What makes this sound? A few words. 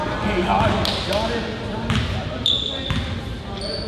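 basketball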